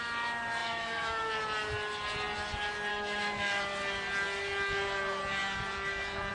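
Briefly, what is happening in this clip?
The NGH 9cc single-cylinder gasoline engine of a radio-controlled model airplane, swinging an 11x7 propeller in flight.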